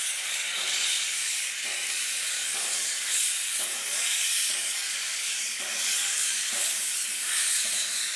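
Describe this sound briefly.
Small tank steam locomotive moving slowly with its cylinder drain cocks open, hissing loudly as steam blasts out low at the cylinders, with a soft regular chuff under the hiss.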